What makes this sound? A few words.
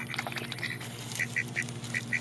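duck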